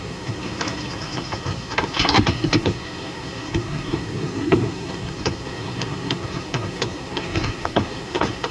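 Irregular metal clicks and taps of a 10 mm socket on an extension and the mounting bolts being handled and fitted at the bottom of the radio opening. A brief cluster of rattling knocks comes about two and a half seconds in.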